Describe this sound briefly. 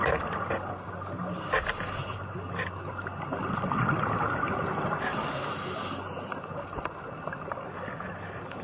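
Underwater sound of a scuba diver breathing through a regulator.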